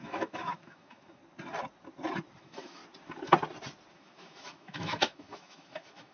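Hand-work noises: a pencil marking on OSB board, then a Festool aluminium guide rail rubbed and set in place against the board, a string of short scrapes and knocks with the sharpest about three and a half and five seconds in.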